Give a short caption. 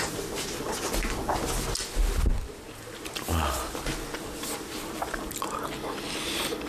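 Peeling and eating a mandarin orange: peel tearing, biting and chewing, in many small clicks and rustles.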